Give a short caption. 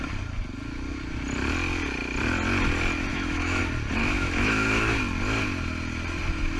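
Suzuki DR-Z400E single-cylinder four-stroke dirt bike engine under way, its pitch rising and falling again and again as the throttle is worked, with clatter and a few sharp knocks as the bike rides over rough ground.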